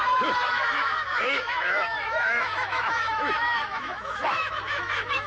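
A group of children laughing together: several high voices overlapping in continuous jeering laughter.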